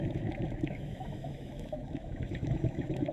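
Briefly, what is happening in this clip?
Scuba diver's breathing heard underwater.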